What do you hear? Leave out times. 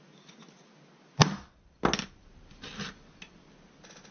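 Steel bars knocking on a workbench as they are moved into position.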